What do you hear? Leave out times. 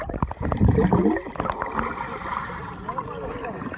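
Underwater sound picked up by a submerged phone in a swimming pool: gurgling bubbles and water sloshing and knocking against the phone, muffled.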